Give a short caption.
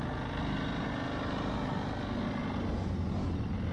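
ATV engine running close by, its pitch rising and falling repeatedly with the throttle as it rides.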